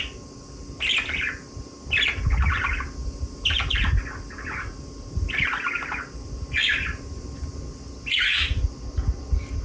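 Pet parrots chirping: about a dozen short, separate chirps at irregular intervals, the loudest near the end.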